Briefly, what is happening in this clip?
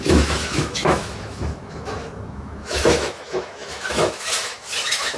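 Kraft-paper gift bag rustling and scraping across a floor in irregular bursts, with a few sharper knocks, as a cat pushes it and tips it onto its side.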